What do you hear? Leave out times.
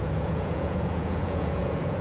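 A large cargo ship's engine heard as it passes: a steady deep rumble and hum that swells and eases.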